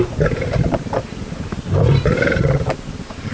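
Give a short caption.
A lioness roaring.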